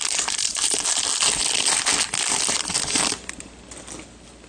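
Foil wrapper of a hockey card pack being torn open and crinkled by gloved hands, a few light clicks first and then loud dense crackling for about three seconds, stopping about three seconds in.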